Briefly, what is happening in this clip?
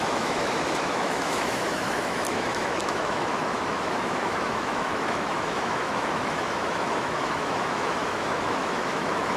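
River rapids rushing: a steady, unbroken roar of fast-moving water.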